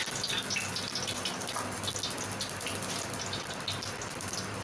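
Ghee heating in a steel pot with a few green cardamom pods in it, sizzling with a steady fine crackle of small irregular pops.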